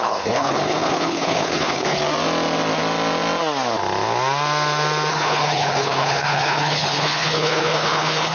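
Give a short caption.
Echo chainsaw running and cutting into a wooden slab to carve out a fish shape. The engine speed drops sharply and picks back up repeatedly as the throttle is eased and squeezed between cuts.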